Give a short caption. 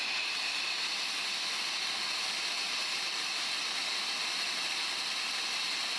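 A few faint clicks.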